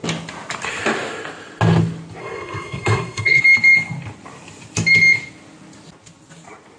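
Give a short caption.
Knocks and clatter of tools being set down and picked up on a workbench.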